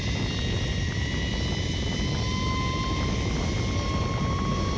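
Zip-line trolley pulleys whining along the steel cable at high speed, the pitch rising slowly as the rider speeds up, under heavy wind rumble on the microphone.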